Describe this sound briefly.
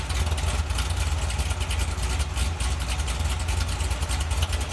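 Cammed LS7 V8 of a 2006 Corvette Z06, through long-tube headers and Mild-to-Wild valved mufflers, idling with a lopey big-cam idle.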